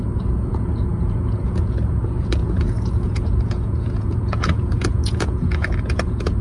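Sharp clicks and light rattling from handling food in a plastic takeout container, starting about two and a half seconds in and thickest in the middle, over a steady low hum inside the car.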